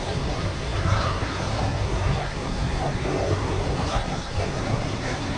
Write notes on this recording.
A recording done at a small park in the middle of Marietta Square. People were out and about due to the sunshine and unseasonably warm weather, and a group of people were in the center of the park for some kind of gathering. There's a fountain at the very center of the park, and the entire area is surrounded by roads. There's also a children's play area to the right of the recorder. Multiple people walked by and inspected my recording rig, but thankfully nobody disturbed it or asked me what it was while it was on. Recorded with a Tascam dr-100mkiii and a windmuff.